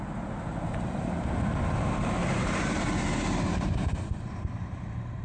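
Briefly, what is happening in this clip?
A VDL tandem-axle coach approaching, passing close by and pulling away on a snowy road, with engine and tyre noise.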